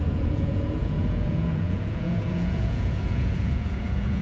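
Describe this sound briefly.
EN57AL electric multiple unit pulling away, its traction motors whining upward in pitch over a heavy rolling rumble.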